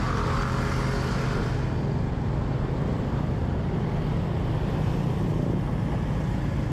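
Steady road traffic noise: motor vehicles running, with a continuous low engine hum.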